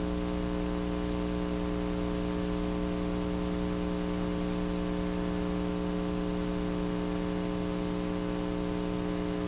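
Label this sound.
mains hum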